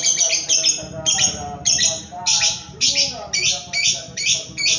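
A lovebird ngekek: a long, loud, unbroken run of sharp, shrill chirps repeated rapidly, about three a second.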